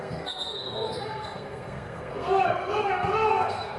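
Basketball game sounds in an echoing gym: a ball bouncing on the hardwood court, a high steady squeak lasting about a second near the start, then voices calling out loudly in the second half.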